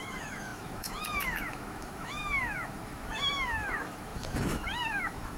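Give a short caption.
A very young kitten mewing over and over.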